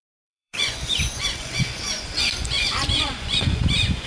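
Silence, then from under a second in, many birds chirping in quick, overlapping calls over a low, uneven rumble.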